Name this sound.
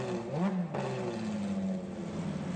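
car engine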